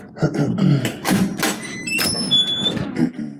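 A few sharp clacks and knocks, like a door and its latch being passed through, with a short high-pitched squeak or tone in the middle and indistinct voices under it.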